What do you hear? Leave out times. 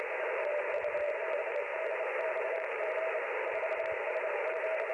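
Icom HF transceiver receiving Morse code (CW) on the 30-metre amateur band: a keyed tone sounding dots and dashes over steady band-noise hiss.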